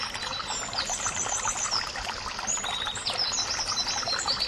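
Water pouring and splashing, with small birds chirping in quick repeated runs several times over it.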